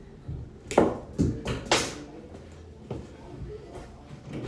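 Several sharp clicks and knocks from objects being handled, the two loudest about one and two seconds in, with fainter ones after.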